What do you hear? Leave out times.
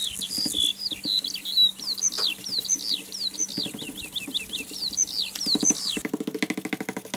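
Small birds chirping in a quick run of short, high, falling chirps over a faint steady hum.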